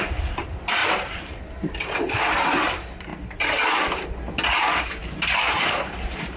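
Steel shovel scraping through a pile of wet concrete mix, in repeated strokes about once a second.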